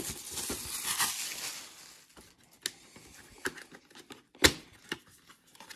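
Plastic shrink wrap crinkling and tearing as hands strip it off a cardboard Funko Pop box, then a few light taps and clicks as the boxes are handled, the sharpest about four and a half seconds in.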